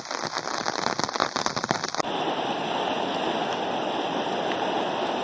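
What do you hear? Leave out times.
Rain pattering on the surface of a swollen creek.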